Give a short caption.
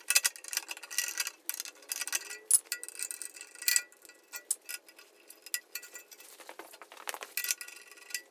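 Light metallic clinks and rattles from a steel electrical box being worked off a bandsaw's steel frame.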